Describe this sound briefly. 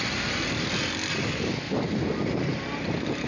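Riding in an open vehicle on a rough road: engine running and wind rushing past, with a steady din that swells louder a few times.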